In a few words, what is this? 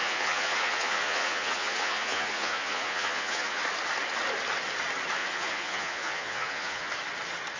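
applause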